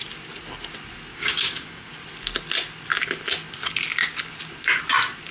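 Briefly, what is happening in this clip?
Green glitter slime handled and stretched between the fingers: scattered sticky clicks and crackles.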